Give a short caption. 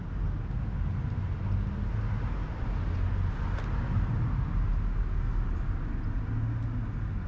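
Street ambience: a steady low rumble of road traffic.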